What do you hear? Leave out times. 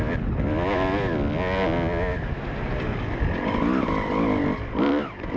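Dirt bike engine revving hard and falling back over and over as the rider opens and closes the throttle and shifts gears around a motocross track, heard close from the rider's helmet camera.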